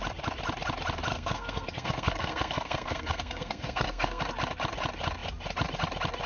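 Airsoft electric rifle (AEG) firing on full auto: a fast, continuous stream of shots with the gearbox cycling.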